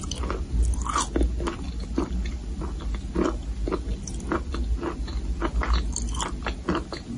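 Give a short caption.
Dry white chalk being bitten and chewed close to the microphone: a run of sharp, irregular crunches with softer chewing between them.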